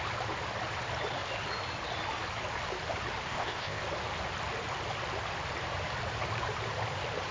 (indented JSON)
{
  "title": "種瓜坑溪, 成功里 - Small streams",
  "date": "2016-04-20 15:03:00",
  "description": "Stream\nZoom H2n MS+XY",
  "latitude": "23.96",
  "longitude": "120.89",
  "altitude": "454",
  "timezone": "Asia/Taipei"
}